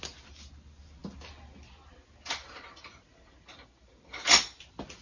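A handful of short, sharp clicks and knocks from handling things in a kitchen, spread out with quiet between them; the loudest comes about four and a half seconds in.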